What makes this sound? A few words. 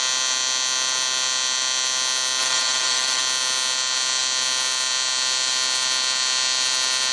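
TIG welder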